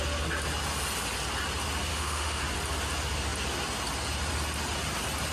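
Steady low rumble with a faint hiss of background noise, without speech.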